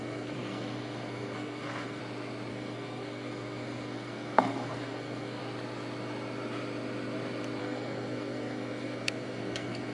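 Steady low electric hum of a small aquarium internal filter, with one sharp click about four and a half seconds in and two fainter ticks near the end.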